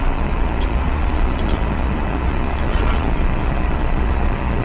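Outdoor heat pump condenser unit running, a steady fan and compressor hum with a few faint ticks.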